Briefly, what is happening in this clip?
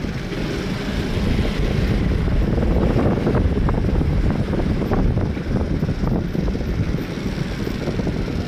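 Road traffic: a steady mix of car and motorcycle engines running and passing, the level rising and falling as vehicles go by.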